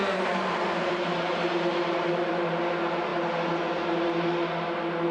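Formula 3 car's two-litre four-cylinder engine at high revs going past at speed. Its pitch drops sharply as it passes, then holds at a steady lower note while the sound slowly fades as the car moves away down the oval.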